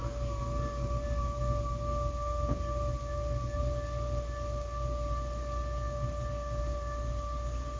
Sound effects > Objects / House appliances
MOTRSrvo-Samsung Galaxy Smartphone, CU Servo Motor, Bed, Lower Nicholas Judy TDC
A bed servo motor lowering.
Phone-recording, lower